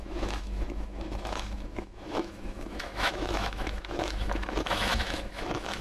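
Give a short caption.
Close-miked crunching of matcha-dusted ice chunks being bitten and chewed, a dense run of crisp cracks that keeps going without a break.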